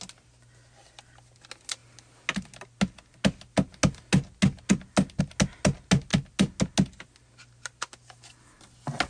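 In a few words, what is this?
ink pad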